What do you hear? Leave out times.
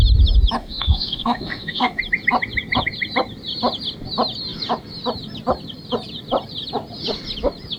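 Domestic chickens clucking, many short clucks one after another, over a steady high chirping and short repeated trills.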